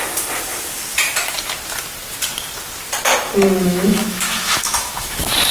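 Scattered small clicks, scrapes and rustles of objects being handled among debris. A short low murmured voice comes about halfway through, and a louder burst of clattering rustle comes near the end.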